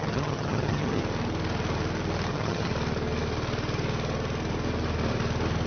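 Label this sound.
excavator engine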